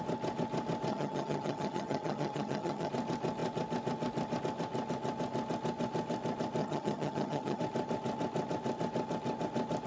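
Computerized embroidery machine stitching the border of an appliqué: a steady, rapid rhythm of needle strokes, about seven or eight a second, over a constant high hum.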